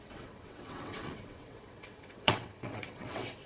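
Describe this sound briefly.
The plastic rim ring of a Hitachi NW-7MY top-loading washing machine's tub being pried off by hand. Sharp clicks and snaps come at irregular intervals as its retaining claws come free.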